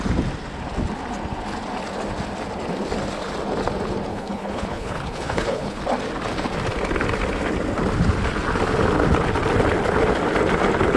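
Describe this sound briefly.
Mountain bike riding along a dirt track strewn with fallen leaves: tyres rolling over the leaves and dirt with the bike rattling, and wind rumbling on the microphone.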